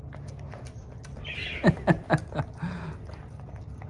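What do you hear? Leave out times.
Chow Chow dog eating from a plate, licking and chewing.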